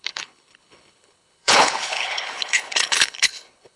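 A short click as the pistol is drawn, then a single loud semi-automatic pistol shot about 1.5 seconds in that echoes across the range. Several sharp metallic clicks follow within the echo as the pistol is reloaded with the spare magazine.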